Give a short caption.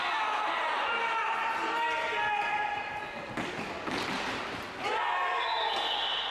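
Futsal ball being kicked and bouncing on a sports hall floor, repeated sharp thuds that echo in the hall, mixed with shouts from players and spectators throughout.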